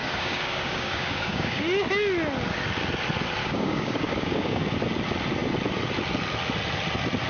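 Aerobatic biplane's propeller engine at full power on the takeoff roll, a steady loud drone with no let-up as the plane accelerates down the runway.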